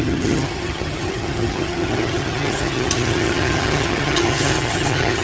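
An engine running: a low steady rumble with a hum that grows louder about three seconds in, with a few faint ticks over it.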